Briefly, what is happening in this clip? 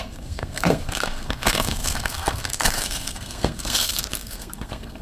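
Trading card pack wrappers being torn open and crinkled: a scattered run of short sharp rips and rustles.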